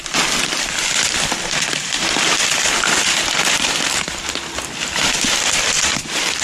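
Footsteps crunching through dry fallen cane leaves and stalks: an irregular, continuous crackling and rustling of brittle cane underfoot.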